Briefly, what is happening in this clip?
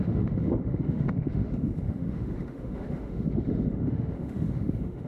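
Wind rushing over the microphone while sliding fast down a ski slope, with the steady scrape of edges on packed snow.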